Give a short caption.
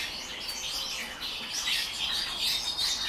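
Small pet birds chirping and twittering constantly in many short high calls, with the whirr of wings as birds fly about.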